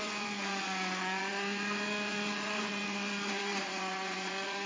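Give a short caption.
Electric centrifugal juicer's motor running with a steady hum.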